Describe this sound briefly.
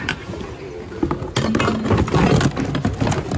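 Household goods clinking and knocking together as a gloved hand rummages through a bin of boxes, bags, glassware and dishes.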